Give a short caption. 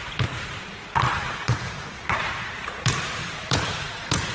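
A basketball bouncing on a hardwood gym floor: sharp, echoing bounces in runs of dribbles with short pauses between them.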